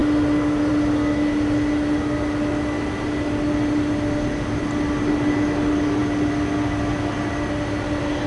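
Boeing KC-46 Pegasus tanker's twin Pratt & Whitney PW4062 turbofans running at idle as the aircraft taxis. A steady hum with a constant low tone.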